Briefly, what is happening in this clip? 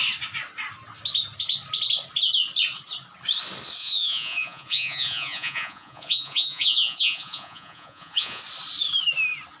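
Caged oriental magpie-robin (kacer) calling in an agitated, aggressive state.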